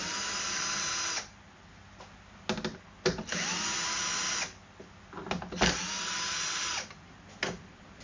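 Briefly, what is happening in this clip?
Cordless electric screwdriver backing screws out of a Samsung LCD TV's plastic back cover.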